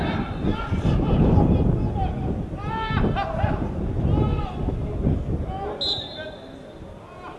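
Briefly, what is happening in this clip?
Footballers shouting on the pitch, with two short blasts of a referee's whistle.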